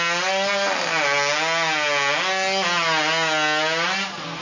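Custom-built hot saw with a racing engine running at full throttle through a log, its engine note wavering up and down in pitch as it cuts. The sound drops away about four seconds in.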